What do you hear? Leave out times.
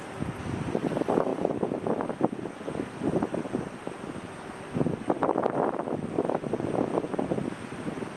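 Wind buffeting the microphone in irregular gusts over a steady outdoor hiss.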